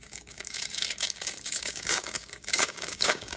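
Foil wrapper of a Topps Chrome baseball card pack being torn open by hand: a quick string of short rips and crinkles, thicker from about half a second in.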